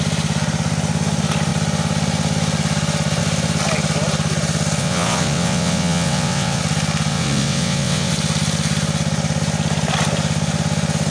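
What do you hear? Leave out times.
Steady, even low drone of a small engine running, with occasional rustles and knocks of plastic bags being handled.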